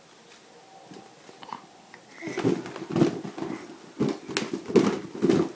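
A balloon being played with: a quick, irregular run of rubbery squeaks, bumps and scuffles starting about two and a half seconds in.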